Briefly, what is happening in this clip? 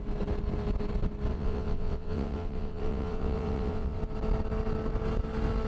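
Sportbike engine cruising at highway speed under heavy wind rush.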